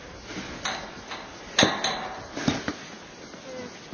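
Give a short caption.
Snow shovel working packed snow: about four sharp knocks of the blade.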